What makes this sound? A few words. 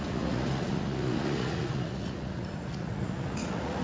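vehicle engine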